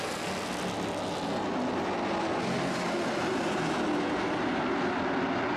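Engines of several dirt-track racing trucks running at speed around the oval, blending into a steady mixed engine noise.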